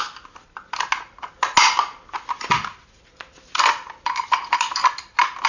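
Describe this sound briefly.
Steel parts of a KGP-9 submachine gun clicking, scraping and knocking as its bolt is worked back into the receiver.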